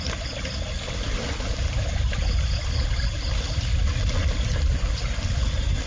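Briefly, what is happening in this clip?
Nylon net bag and woven plastic sack rustling as they are handled, over a steady low rumble, with faint high chirping in short runs a few times.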